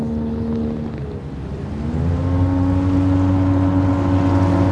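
Small motorboat's engine running across open water. Its pitch dips about a second in, then climbs and holds steady, and it grows louder as the boat comes closer.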